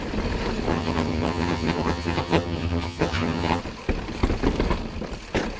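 Forbidden Dreadnought mountain bike riding down a rough, stony forest trail: tyres rumbling over dirt and rock, with frequent sharp knocks and rattles as the bike hits stones and roots.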